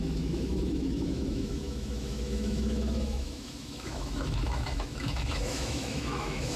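Movie soundtrack of a Tyrannosaurus rex scene in heavy rain, played loud through a home-theater system with an SVS subwoofer and heard in the room: a deep, heavy bass rumble with rain and creature sounds on top, the rumble dropping off briefly about halfway through.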